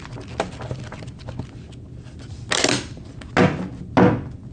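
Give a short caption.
A stack of copy paper being flexed and fanned: rustling and several sharp paper swishes.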